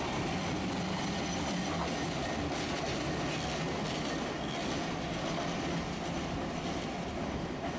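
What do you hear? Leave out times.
Tosaden streetcar pulling away along street-running track: motor hum and wheels running on the rails.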